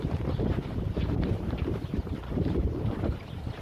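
Wind rumbling on the microphone, with irregular footsteps on a sandy trail.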